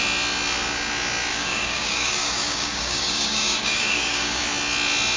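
Electric bench buffer running steadily, a waxed wooden hammer handle held against its small buffing wheel for polishing.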